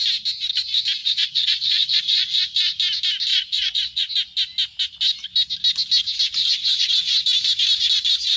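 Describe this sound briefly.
A chorus of frogs calling from a flooded field.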